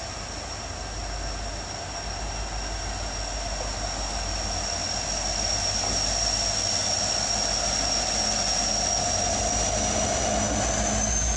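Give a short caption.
Diesel freight locomotives come out of a tunnel toward the listener, their rumble growing steadily louder.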